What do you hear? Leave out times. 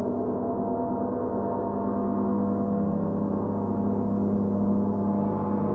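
Three gongs played in turn, blending into a sustained wash of many overlapping ringing tones with a low hum strongest throughout.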